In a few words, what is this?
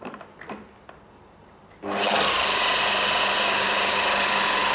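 orbital polisher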